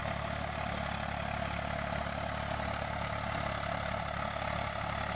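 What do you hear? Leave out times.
Eicher 485 tractor's three-cylinder diesel engine running steadily under load, pulling a rotavator through a wet paddy field.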